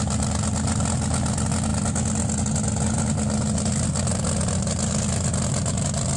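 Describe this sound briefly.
A falling whine.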